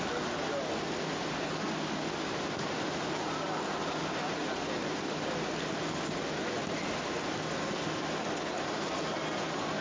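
Steady din of a large indoor sports hall: indistinct background voices over a constant wash of noise, with two light knocks about two-thirds of the way through.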